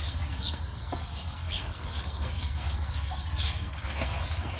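Hens clucking faintly at their feed, a scatter of short calls over a steady low rumble.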